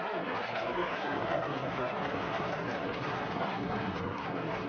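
Mitsubishi F-2 fighter jets passing overhead in formation, the loud, steady roar of their turbofan engines slowly falling in pitch as they go by.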